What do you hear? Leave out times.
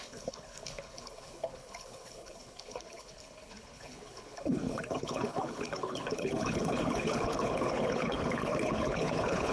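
Scuba regulator breathing heard underwater: two long, loud bursts of exhaled bubbles with a shorter high-pitched hissing inhale between them, and a few faint clicks.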